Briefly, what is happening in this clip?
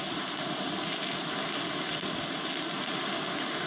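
TIG welding arc on 1/8" mild steel at 80 A, hissing and buzzing steadily as a bead is laid.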